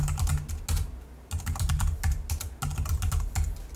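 Typing on a computer keyboard: several quick runs of key clicks with brief pauses between them.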